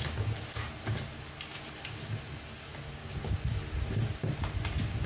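A sheet of paper rustling and being pressed flat and creased by hands on a wooden tabletop: scattered short scrapes and soft taps, busier and a little louder from about three and a half seconds in.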